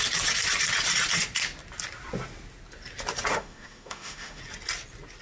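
Coloured pencil rubbed fast back and forth across paper laid over a textured plastic piece, making a frottage rubbing. The strokes stop with a sharp tap about one and a half seconds in, followed by faint scattered paper rustles as the sheet is lifted.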